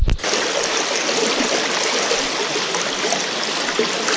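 Small trout stream running high and fast after rain, a steady rush of water over riffles. Two sharp knocks come in the first half second.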